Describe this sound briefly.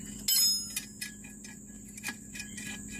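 Small metallic clicks and clinks of a wrench and nut as a steel chopper blade is unbolted from a pump-motor shaft.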